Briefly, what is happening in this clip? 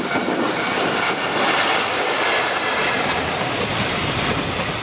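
Freight train of container wagons, hauled by an EF65 electric locomotive, passing close by with the clatter of wheels over rail joints.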